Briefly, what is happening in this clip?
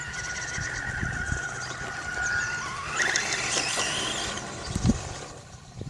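Electric RC buggy, a Kyosho Sandmaster, driving with its motor whining, the pitch rising and falling several times as it speeds up and slows.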